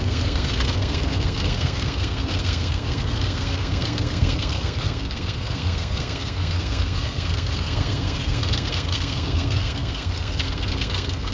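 Rain pattering on a moving vehicle's body and glass, over a steady low road and engine rumble heard from inside the cabin.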